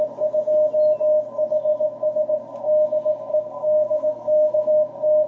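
Morse code (CW) signal on the 40 m ham band from a shortwave transceiver's speaker: a single steady mid-pitched beep keyed in quick dots and dashes without pause, over a band of receiver hiss. It is the other station's transmission being received.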